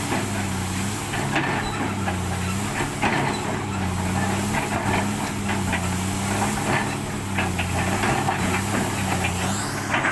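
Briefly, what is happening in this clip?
Komatsu PC300 excavator's diesel engine running, its pitch rising and falling under changing hydraulic load as it digs and swings, with loose coal clattering as it is dug and dumped into a dump truck's steel bed.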